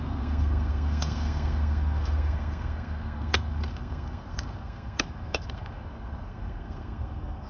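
A motor vehicle's engine rumbling low and steady, fading out about three and a half seconds in, with a few sharp clicks and snaps scattered throughout.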